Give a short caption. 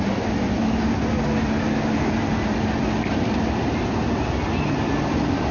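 River rapids: whitewater rushing steadily over rocks, an even, continuous rush.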